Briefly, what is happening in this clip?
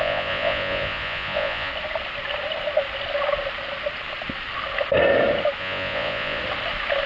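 Muffled underwater sound picked up by an action camera in its waterproof housing: a faint steady hiss with about five dull knocks spread through it.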